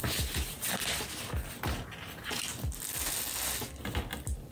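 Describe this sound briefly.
Plastic packaging and a small bag of hardware crinkling and rustling as they are handled, with many scattered small clicks.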